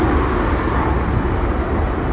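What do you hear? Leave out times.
Tokyu 2020 series electric train running at speed, heard from inside the car: a steady rumble of wheels on rail with faint steady tones from its Mitsubishi full-SiC MOSFET VVVF traction motor drive.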